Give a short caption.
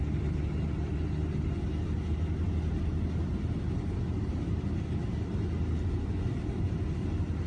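A car driving at road speed, heard from inside the cabin: steady low road and engine rumble.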